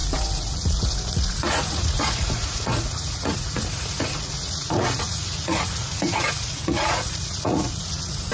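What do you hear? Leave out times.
Eggs sizzling on a hot Blackstone 17-inch propane griddle, with a metal spatula scraping and tapping on the flat-top plate as the eggs are broken up and scrambled.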